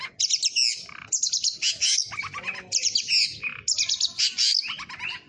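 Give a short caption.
A caged songbird singing continuously.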